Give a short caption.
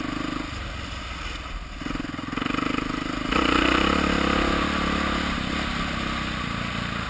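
Dirt bike's big single-cylinder four-stroke engine (a Honda XR650R) accelerating hard up through the gears, its pitch climbing in steps with brief breaks at the shifts, heard from a helmet camera with wind and trail noise.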